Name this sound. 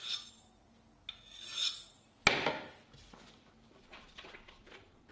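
knife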